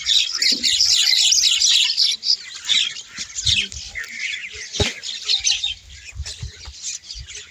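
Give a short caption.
A flock of small birds at their holes in a mud-brick wall, chirping and chattering nonstop with many calls overlapping.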